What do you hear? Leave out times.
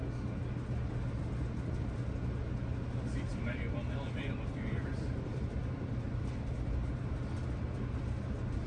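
Naturally aspirated Detroit Diesel 6-71 two-stroke inline-six in a 1978 Crown school bus, heard from inside the cabin, running at a steady speed while the bus cruises on the highway. The drone holds one even pitch throughout, with no revving or shifting.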